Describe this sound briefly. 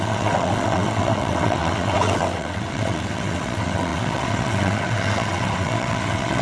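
Inside a Hankyu new 1000 series electric train while it is running: a steady rolling noise of the wheels on the rails, with irregular clicks as the wheels pass over rail joints.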